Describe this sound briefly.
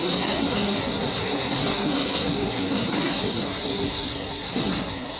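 JR West electric train running along the platform.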